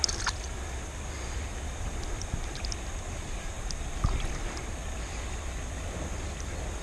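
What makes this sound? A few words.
river water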